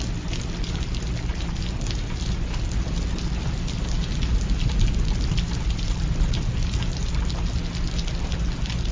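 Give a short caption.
Steady rain falling, a dense patter of drops.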